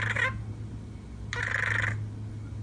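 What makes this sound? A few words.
budgerigar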